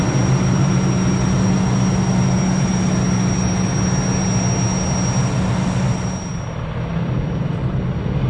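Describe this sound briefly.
Heavy diesel farm tractor engines running at a steady drone.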